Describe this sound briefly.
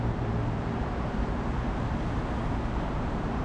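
Steady city road traffic: the low rumble of passing cars and buses.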